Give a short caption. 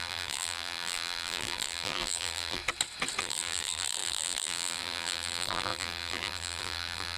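A BB gun fired over and over.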